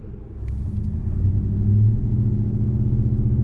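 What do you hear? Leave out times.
A Ram 1500's 5.7-litre Hemi V8 running through an MBRP XP Series cat-back dual exhaust with a high-flow chambered muffler in place of the factory resonators and muffler: a low idle with light, brief revs that swell and ease a few times.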